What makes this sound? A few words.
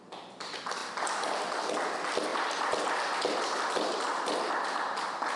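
applause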